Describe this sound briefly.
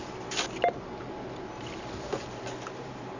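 Groceries handled at a store self-checkout: scattered clicks and knocks of bottles and packages being set down and bagged, over a steady store hum.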